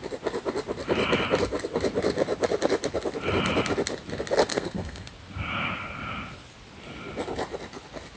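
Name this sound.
pen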